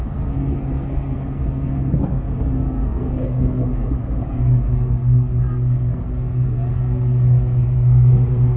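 Wash of sea and wind with a steady engine drone that comes in about half a second in and grows louder through the second half.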